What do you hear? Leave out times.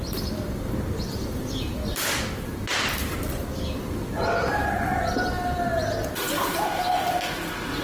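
Wood fire crackling in a rusty metal grill, with a few sharp pops scattered through.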